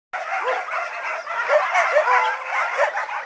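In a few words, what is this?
dogs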